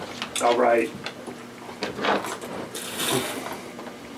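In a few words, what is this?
burp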